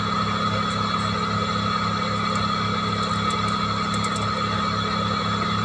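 Steady machine hum with a constant mid-pitched whine running under it; a few faint ticks about three to four seconds in.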